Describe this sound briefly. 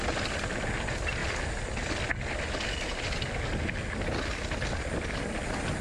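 Mountain bike riding a dirt trail: a loud, steady rush of wind buffeting the microphone, heaviest in the low end, mixed with tyre noise and small rattles and clicks from the bike.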